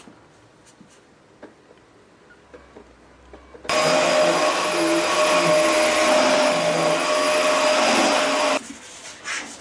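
Upright vacuum cleaner running steadily, a rushing noise with a high whine, starting suddenly about three and a half seconds in and stopping suddenly about five seconds later. Before it the room is quiet apart from a few faint clicks, and light knocks follow it.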